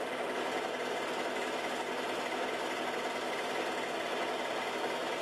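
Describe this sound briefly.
Home-movie film projector running steadily, a continuous even mechanical whirr.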